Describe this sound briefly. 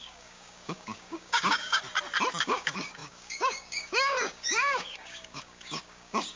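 Ape-like hooting and chattering for a costumed gorilla.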